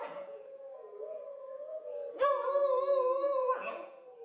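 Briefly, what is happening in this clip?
Pembroke Welsh Corgi puppy howling along with recorded wolf howls played on a computer.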